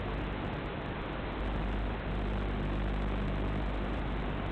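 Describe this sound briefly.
Steady, loud buzzing hum with hiss carried on the audio channel of the mini quadcopter's analog FPV video link and recorded by the goggles' DVR. The hum's pitch shifts a little now and then as the quad flies.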